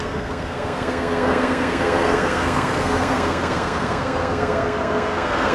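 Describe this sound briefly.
Street traffic noise: a steady road hum.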